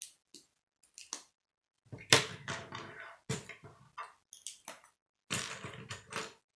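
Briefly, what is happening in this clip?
Plastic K'nex rods and connectors clicking as they are snapped together and handled. The clicks and clatters come irregularly.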